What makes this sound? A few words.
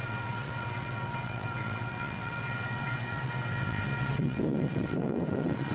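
diesel locomotive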